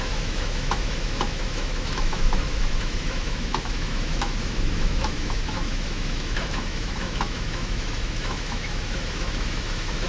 15:01 Berlin Bürknerstr., backyard window - Hinterhof / backyard ambience
Berlin, Germany, 1 June 2022, ~15:00